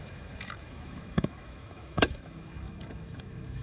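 Kitchen utensils knocking and clinking against a clay mortar and plastic tubs while papaya salad is being made: four or five short, sharp knocks, the loudest about two seconds in, over a steady low background.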